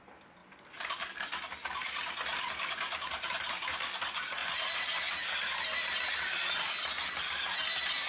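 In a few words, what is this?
toy horse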